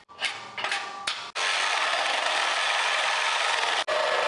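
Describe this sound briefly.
Reciprocating saw cutting through the Chevy Apache's steel frame rail. It runs in long steady stretches.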